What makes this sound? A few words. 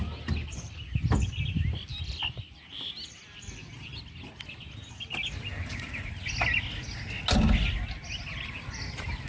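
diesel engine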